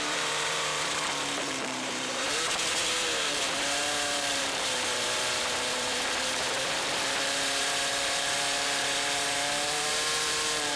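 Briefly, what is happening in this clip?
Portable fire pump's engine run at full throttle, pumping water out through the hoses during a fire attack.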